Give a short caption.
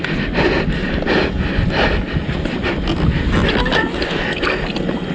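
Handling noise of fighting a big fish from a plastic kayak: irregular knocks and rubbing of the rod and reel against the hull, water slapping the hull, and the angler breathing hard.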